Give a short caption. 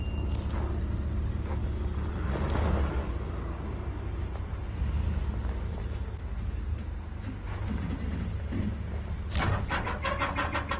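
Ford Raptor pickup's engine running steadily under load as the truck strains on a chain against a stump that does not budge.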